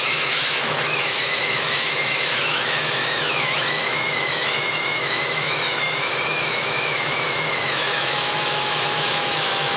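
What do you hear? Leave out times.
Small handheld cut-off grinder whining as its abrasive wheel cuts through the thin sheet steel of an ammo can, the pitch dipping each time the wheel bites in under load.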